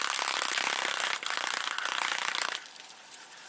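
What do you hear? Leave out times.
Sped-up rustling, crinkling and tearing as a used disposable vacuum bag is cut open with scissors and its carpet fibres and dust are shaken out onto a plastic sheet, in irregular bursts.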